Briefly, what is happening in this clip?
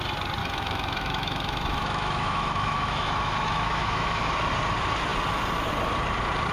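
Motor vehicles on a road.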